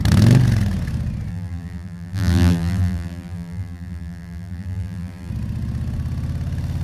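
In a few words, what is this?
motorcycle exhaust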